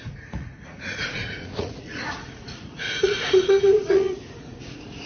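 A man breathing hard in short, noisy breaths against the burn of spicy fire noodles, then a wavering moan lasting about a second, a little past the middle.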